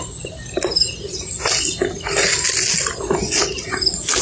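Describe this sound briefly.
Irregular close crackling and rustling.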